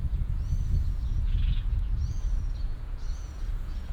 Daxi, Taimali Township, Taitung County - Beside the school
Beside the school, Construction sound, Traffic sound, Bird cry
Binaural recordings, Sony PCM D100+ Soundman OKM II